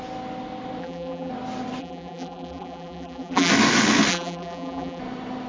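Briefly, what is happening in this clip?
Steady hum.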